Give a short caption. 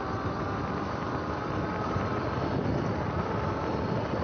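Sur-Ron X electric dirt bike under way: a motor-and-drive whine whose pitch rises and falls with speed, over wind and tyre noise.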